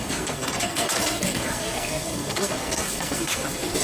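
Clatter at a cafeteria serving line: serving tongs and plates clicking and knocking against stainless-steel steam trays, a run of short irregular clinks with a louder knock near the end.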